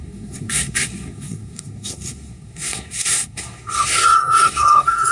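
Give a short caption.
Bristle paintbrush scrubbing paint into rough textured foam in short, irregular scratchy strokes.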